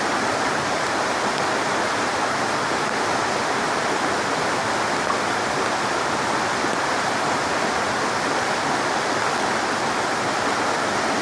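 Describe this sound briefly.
Rain-swollen mountain river rushing loudly and steadily, its water high after heavy rain.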